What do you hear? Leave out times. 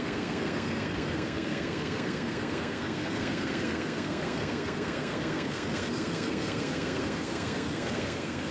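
Freight cars (boxcars, coil-steel cars and tank cars) rolling past close by: a steady, loud rolling noise of steel wheels on rail.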